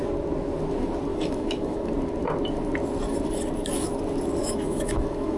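Light clicks and taps of tableware being handled, a lacquered soup bowl and chopsticks, scattered through the middle, over a steady faint room hum.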